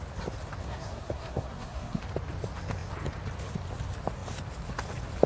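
Hooves of horses walking on dry ground: faint, irregular footfalls, with one sharper knock near the end.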